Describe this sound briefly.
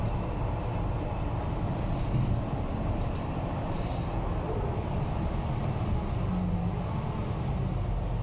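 Mercedes-Benz Conecto G articulated bus under way, heard from the passenger cabin: a steady engine and drivetrain hum mixed with road noise and light interior rattles.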